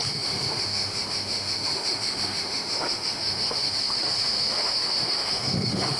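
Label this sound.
cicada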